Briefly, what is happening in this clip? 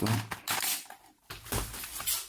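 Hard plastic knocks and clicks as a netbook and its battery pack are handled and the laptop is set down on the table. The knocks come irregularly.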